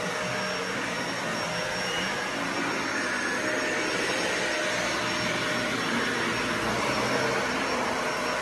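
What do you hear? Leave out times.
Dyson Ball Animal 2 upright vacuum cleaner running steadily as it is pushed back and forth over a rug and a wood floor: a constant rush of air with a faint steady whine through it.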